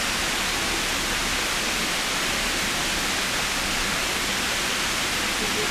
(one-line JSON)
{"title": "Secluded valley bleeping creature", "date": "2021-06-06 11:00:00", "description": "broadband masking noise from a waterfall...various bird sounds penetrate...branch falls...", "latitude": "37.93", "longitude": "127.65", "altitude": "204", "timezone": "Asia/Seoul"}